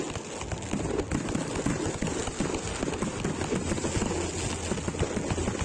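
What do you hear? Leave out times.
Professional fireworks display: firework batteries and aerial shells firing in a dense, continuous barrage of bangs and crackling.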